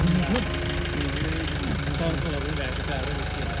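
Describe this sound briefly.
A vehicle engine idling with a steady low rumble, with people talking over it.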